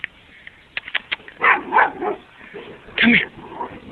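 A dog barking and yipping: a few short calls around two seconds in and a louder bark just past three seconds, after a few sharp clicks about a second in.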